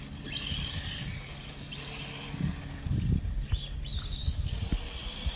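LaTrax VR46 Rally 1/18 RC car's brushless motor, running on a 2S battery, whining high in short bursts that rise and fall with the throttle, then holding a steadier whine near the end.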